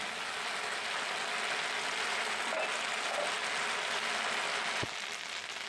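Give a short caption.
Ground mustard paste frying in hot oil in a non-stick pan, a steady sizzle as the paste is cooked down until it is well fried. A spatula scrapes and taps the pan now and then.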